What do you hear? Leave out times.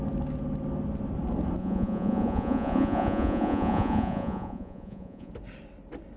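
A 2005 Nissan Titan's 5.6-litre V8, heard from inside the cab, idles low.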